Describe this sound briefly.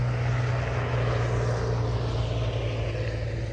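A motor engine passing by.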